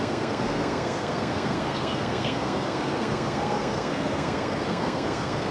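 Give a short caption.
Forest ambience.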